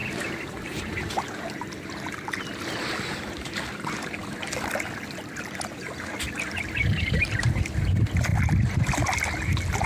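Small waves lapping faintly at a rocky reservoir shore. From about seven and a half seconds in, irregular low rumbling buffeting hits the microphone and grows louder.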